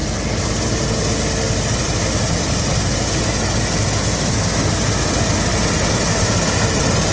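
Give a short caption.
Claas Lexion 770 Terra Trac combine harvester working through standing wheat, a steady heavy engine and threshing drone.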